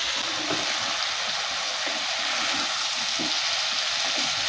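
Oil sizzling steadily under potato, pointed gourd and chickpea pieces frying with spice powders in a nonstick kadai, with a wooden spatula stirring and scraping through them as the spices are fried down with the vegetables.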